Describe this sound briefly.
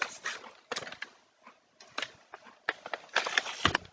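Irregular clicks, taps and rattles of a camera tripod being handled as its legs are spread and adjusted.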